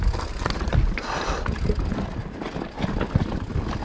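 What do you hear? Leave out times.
Mountain bike ridden over a rough, stony trail: tyres rolling on rock and gravel.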